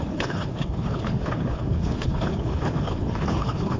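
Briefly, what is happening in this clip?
Vehicle driving, heard from inside the cab: steady engine and road noise that builds gradually.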